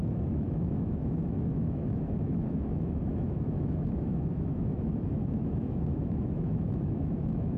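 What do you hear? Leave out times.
Steady rumble of a jet airliner's engines and rushing air heard inside the passenger cabin as it climbs out after takeoff, even and unchanging, with a faint steady hum beneath.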